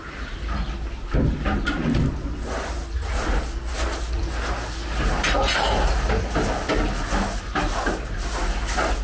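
Loose wooden planks scraping and knocking against the floor as they are shifted, mixed with the brushing of a short straw hand broom. The loudest single knock comes about five and a half seconds in.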